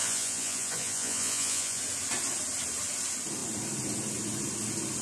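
Besan dumplings in masala gravy sizzling in a steel kadhai while a spatula stirs them: a steady frying hiss, with a couple of faint scrapes of the spatula.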